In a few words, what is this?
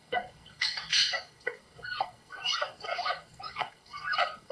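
parrot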